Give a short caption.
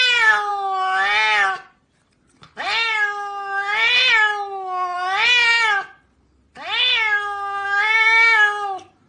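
A white-and-grey cat meowing over and over as a hand pats its head.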